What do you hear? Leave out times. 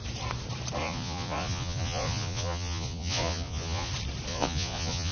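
A Renascence Bulldogge moving close to the microphone with footsteps crunching through dry fallen leaves.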